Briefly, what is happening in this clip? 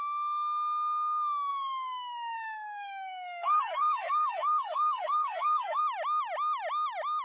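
Emergency-vehicle siren: a wail that winds up, holds.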